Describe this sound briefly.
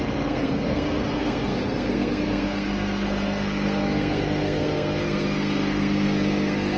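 Scrap-metal conveyor machinery running with a steady hum.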